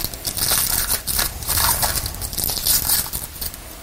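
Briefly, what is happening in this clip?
Foil wrapper of a 2017 Select Football trading-card pack being torn open and crinkled by hand.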